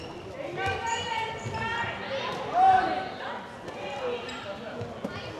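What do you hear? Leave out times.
A handball bouncing repeatedly on a sports-hall floor during play.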